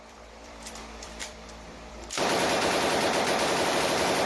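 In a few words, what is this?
machine gun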